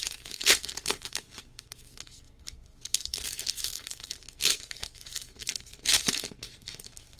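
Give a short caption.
Plastic trading card pack wrapper being torn open and crinkled by hand, in irregular bursts with several sharper crinkles.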